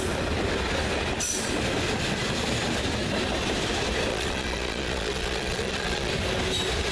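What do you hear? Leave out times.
CSX freight train cars (tank cars, covered hoppers and refrigerated boxcars) rolling past close by at speed: a steady, loud rolling noise of steel wheels on rail.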